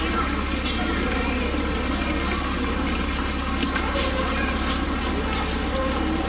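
Water trickling and moving in a polar bear's pool, an even wash of water noise over a steady low hum.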